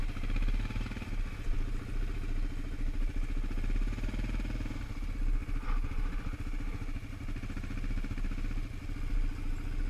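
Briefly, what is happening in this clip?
Suzuki LT-Z400 sport quad's single-cylinder four-stroke engine running under varying throttle while riding over rough, leaf-covered ground.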